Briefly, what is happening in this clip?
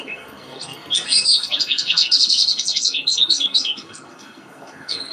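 Small songbirds chirping: a steady scatter of short, high chirps.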